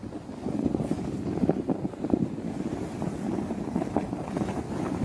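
A sled sliding down a packed-snow road: a steady scraping rumble full of rapid small crunches.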